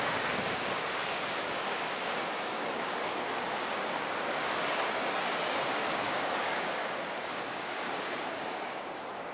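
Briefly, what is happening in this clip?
Sea surf washing up on the shore, a steady rushing wash, with wind buffeting the microphone.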